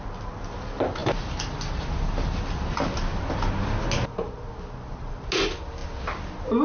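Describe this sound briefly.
A few scattered sharp clicks and knocks from handling lamp wires and spring-lever connectors.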